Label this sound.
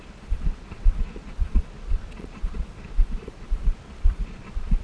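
footsteps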